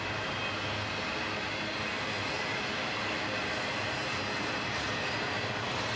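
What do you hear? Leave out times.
Double-stack intermodal container train rolling past, a steady rumble of steel wheels on rail from the loaded well cars going by.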